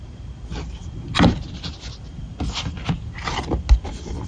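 Cardboard game boards being handled: one sharp tap about one and a half seconds in, then a few short scrapes and a light knock.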